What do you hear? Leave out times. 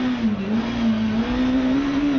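Ford Fiesta Mk6 Super1600 rallycross car's 1.6-litre four-cylinder engine at racing revs, heard inside the cabin. Its pitch rises and falls continuously with gear changes and braking.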